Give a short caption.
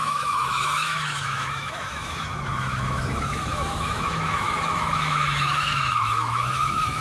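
Ford Thunderbird coupe doing donuts: its tyres squeal continuously while the engine is held at high revs that rise and fall again and again.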